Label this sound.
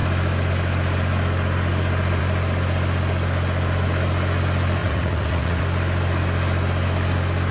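engine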